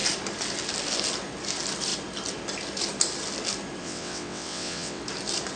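Wet minced pork mixture being squeezed and kneaded by hand in a stainless-steel bowl: soft squelching and squishing in irregular bursts.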